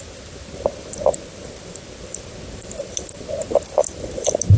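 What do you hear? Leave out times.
Underwater recording of a coral reef: a crackle of sharp clicks with irregular low grunts and knocks from fish.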